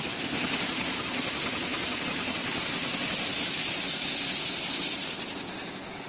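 Peanut chopper machine running: a steady mechanical rattle with a dense high hiss as chopped peanut pieces shake across its vibrating steel grading screens. It gets slightly quieter in the last second or two.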